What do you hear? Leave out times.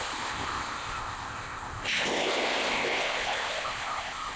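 Small waves washing up onto a sandy beach: one wash fading away as it drains back.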